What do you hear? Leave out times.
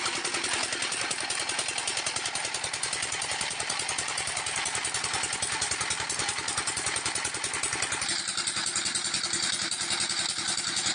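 Single-cylinder diesel 'Peter engine' running steadily while it drives a tube-well water pump, with a fast, even chugging knock.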